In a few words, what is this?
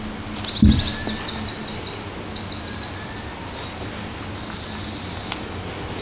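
parchment paper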